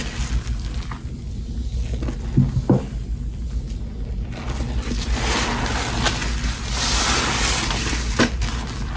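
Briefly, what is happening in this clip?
Frothy mix of Pine-Sol, Lestoil and Murphy's Oil Soap being worked by hand: repeated swells of wet, bubbly crackling and squishing.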